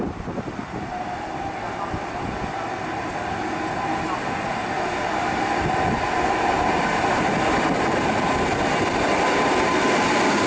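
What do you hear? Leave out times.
EN57FPS electric multiple unit pulling in along the platform: wheels on rail and a steady whine.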